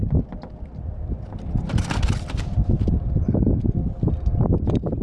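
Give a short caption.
Gusty wind buffeting the microphone over water noise around a small open boat.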